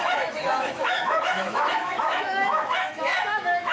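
Jack Russell terriers barking in quick, high yaps, many in a row and overlapping, amid people talking. This is the keyed-up barking of terriers being loaded into the starting boxes before a race.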